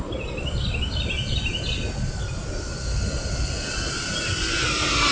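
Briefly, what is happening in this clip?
Birds chirping.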